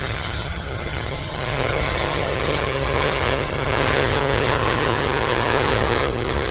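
Airliner engines running: a steady noise with a strong low rumble and faint whining tones above it.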